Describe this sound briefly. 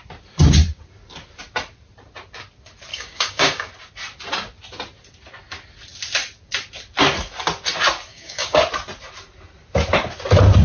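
Parts and packaging being unpacked from a cardboard box: irregular knocks, clatter and rustling.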